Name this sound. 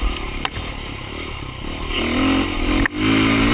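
dirt bike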